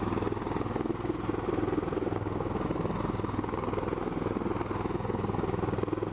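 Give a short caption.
Steady, loud drone of a V-22 Osprey tiltrotor's rotors and engines as it hovers and flies low over the sea.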